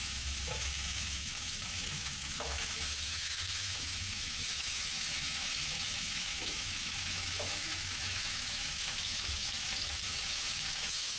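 Salmon sizzling in a frying pan, a steady hiss that swells a little at times, with a few light taps of metal tongs as pieces are lifted onto a plate.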